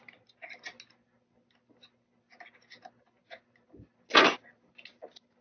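Light clicks and taps of a metal CNC Z-axis assembly being handled and positioned against the router's gantry carriage, with one louder, short rustling noise about four and a half seconds in. A faint steady hum runs underneath.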